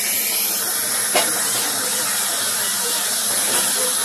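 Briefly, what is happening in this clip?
Dental suction hissing steadily at the patient's mouth, with a thin steady high whine over it and a few light clicks of instruments.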